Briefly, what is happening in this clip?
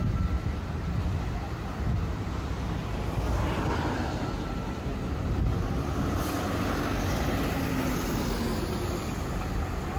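Diesel engine of a highway coach running at low speed as it creeps out of the terminal exit, mixed with passing street traffic.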